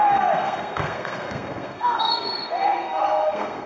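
Basketball game sounds: voices shouting and calling out in short bursts, with a single ball bounce about a second in.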